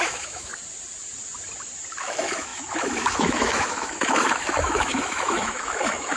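A child wading through shallow river water: a short splash of hands in the water at the start, then irregular sloshing and splashing of legs and feet that grows busier from about two seconds in.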